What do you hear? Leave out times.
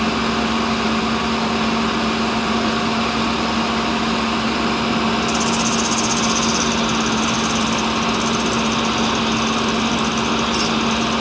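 Cincinnati tool and cutter grinder running, its wheel circle grinding the outside of a carbide-free high-speed endmill to turn it into a reamer: a steady motor hum under a continuous grinding hiss.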